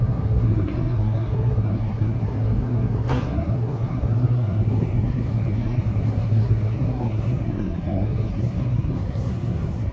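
A steady low mechanical drone, with one sharp click about three and a half seconds in.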